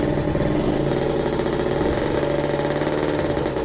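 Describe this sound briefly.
Kawasaki Ninja two-stroke motorcycle engine running steadily, warming up after a cold start, heard through its aftermarket exhaust. Its crankshaft is said to be worn and loose.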